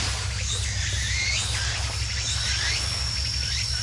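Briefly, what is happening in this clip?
Insects chirping outdoors, with a high, thin, steady trill that starts and stops several times, over a steady low hum.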